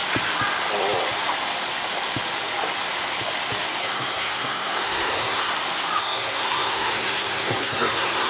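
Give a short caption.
A steady high-pitched chorus of cicadas, with faint murmuring voices beneath it.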